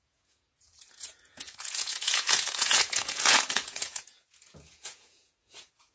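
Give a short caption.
Yu-Gi-Oh foil booster pack wrapper being torn open and crinkled.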